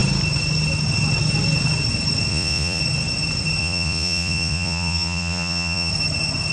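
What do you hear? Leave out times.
Steady, high-pitched drone of insects calling in the undergrowth.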